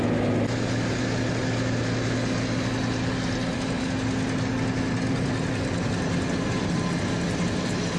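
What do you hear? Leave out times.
Tractor engine running steadily with a John Deere round baler's machinery turning, as the baler's tailgate lifts and a round bale of hay rolls out.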